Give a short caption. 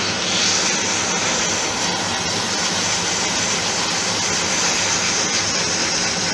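Abrasive paper rubbing on a deer antler pen blank spinning on a wood lathe: a steady hiss, with the lathe running underneath.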